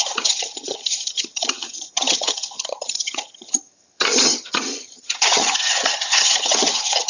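Parchment paper crinkling and rustling as it is pressed and smoothed into a small cake tin, with a short pause about four seconds in.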